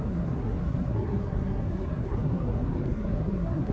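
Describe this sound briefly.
Steady drone of a large aircraft's engines and rushing air heard inside the cockpit in flight, low and even throughout.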